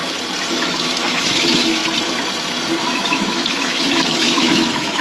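Water running from a faucet into a kitchen sink and splashing as it drains, a steady rush.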